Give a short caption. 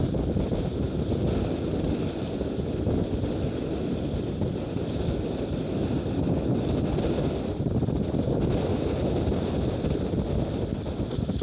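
Wind buffeting the microphone over the rush of water along the hull of an F18 racing catamaran under sail.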